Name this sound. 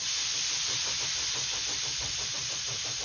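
hiss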